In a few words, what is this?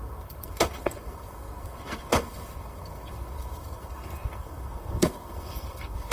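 wood striking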